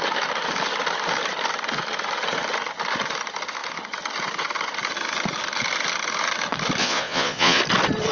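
Plastic toy push lawnmower rolling over a rough gravel driveway, its wheels and mechanism making a steady rattling clatter, with louder knocks near the end.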